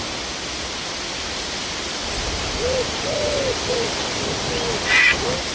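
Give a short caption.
Outdoor ambience: a steady hiss.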